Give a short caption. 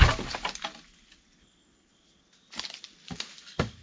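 Dry dead branches being pulled from the undergrowth and dragged over dry fallen leaves, with rustling crashes and sharp cracks of snapping wood.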